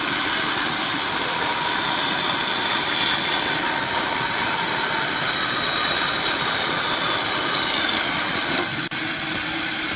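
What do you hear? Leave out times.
Bandsaw running steadily, its blade cutting a curved line through a thick pine block.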